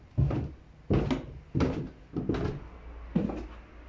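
Footsteps on a staircase: a steady run of short thumping footfalls, a little under two a second.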